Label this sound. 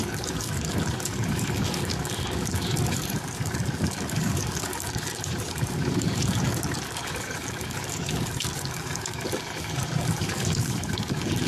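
sea water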